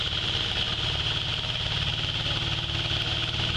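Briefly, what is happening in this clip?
Grain grinding mill for livestock feed running steadily as grain is fed into its hopper: a loud, constant mechanical drone with a steady high hiss over it.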